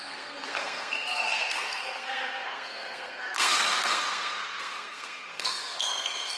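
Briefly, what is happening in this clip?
Badminton rally on an indoor court: court shoes squeaking on the floor in many short high squeaks, and a few sharp racket hits on the shuttlecock.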